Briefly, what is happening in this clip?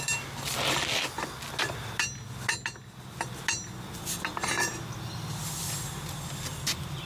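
Steel pallet-fork arm being handled and slid onto the square-tube centre section of a mini excavator pallet fork kit.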